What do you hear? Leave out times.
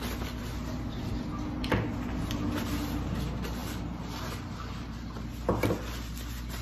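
Paper towel rubbing over plastic lip gloss tubes as they are wiped down, with three short clicks as the tubes are handled and set down. A steady low hum runs underneath.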